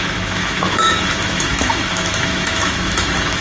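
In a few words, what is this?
frying food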